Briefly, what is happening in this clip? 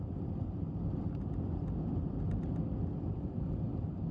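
Steady cabin noise of an Airbus A320 climbing after takeoff, heard from inside the cabin: a deep, even drone of engines and rushing air that does not change.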